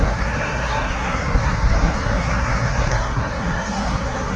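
Diesel engines of a Hyundai R140LC-7 crawler excavator, loaded on a low-bed truck trailer, and a backhoe loader beside it running together in a steady mechanical drone. Gusty low rumble from wind on the microphone runs through it.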